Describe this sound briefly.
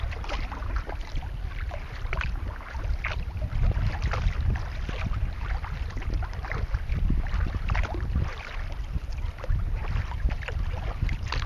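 Wind buffeting the microphone with a gusting low rumble, and choppy waves splashing against a kayak's hull in quick, irregular splashes.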